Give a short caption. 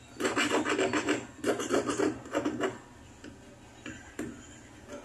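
Small hand file rasping on a thin metal bangle, in several short spells of quick back-and-forth strokes.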